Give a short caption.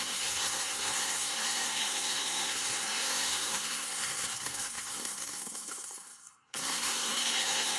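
Butterfly mixer grinder's motor running at full speed with rock salt rattling and crushing in the steel jar.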